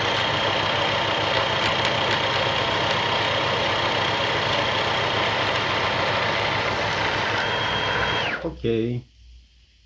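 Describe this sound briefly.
Pfaff Variomatic 6085 sewing machine running on its bobbin winder, filling a bobbin with thread.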